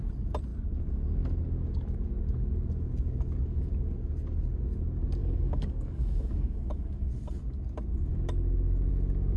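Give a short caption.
Car engine and tyres rumbling at low speed over a rough dirt road, heard from inside the cabin, with scattered sharp ticks and knocks throughout.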